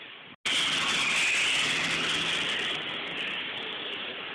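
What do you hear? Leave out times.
Highway traffic passing.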